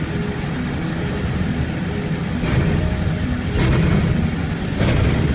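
Lorry engine rumbling steadily at low speed, with two louder rough noise surges about 4 and 5 seconds in.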